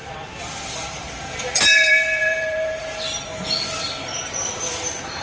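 A hanging temple bell struck once about one and a half seconds in, ringing with several clear tones that fade over a second or two, over a steady background hum of the surroundings.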